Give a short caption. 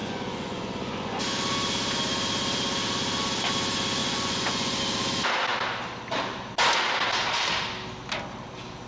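Compressed air from an air-ride tank hissing out in several short, loud blasts as the push-button drain valve under the running board is pressed. A steady rasping hiss follows.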